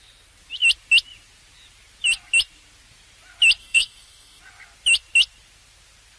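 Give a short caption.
Rain quail calling.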